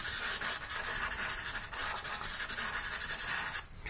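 Faber-Castell Pitt pastel pencil scratching across paper in rapid back-and-forth hatching strokes, laying mid-grey into a background.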